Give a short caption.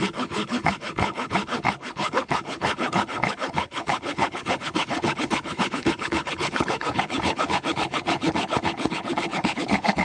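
Hand saw cutting wood with quick, even back-and-forth strokes.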